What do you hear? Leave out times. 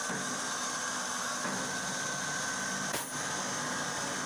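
Bacci TSG/2T oval-tenoning machine running its automatic cycle: a steady whine and hiss from its cutter spindles.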